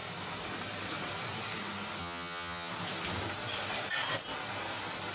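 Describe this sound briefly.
Semolina-coated potato and cheese balls deep-frying in hot oil in a steel kadhai, a steady sizzle.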